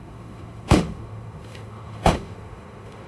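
Two sharp slams about a second and a half apart, the first louder: a motorhome's hinged exterior storage compartment door, the battery bay door, being shut.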